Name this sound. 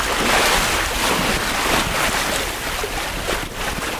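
water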